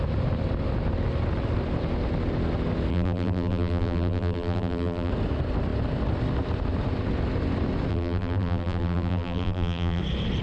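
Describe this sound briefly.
Kart engine running flat out, recorded onboard.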